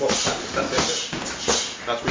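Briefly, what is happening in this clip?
Boxing gloves landing punches in sparring: many short, sharp smacks in quick, irregular succession.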